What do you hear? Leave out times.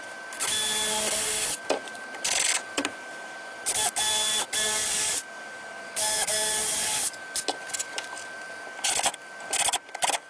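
Bench grinder running steadily.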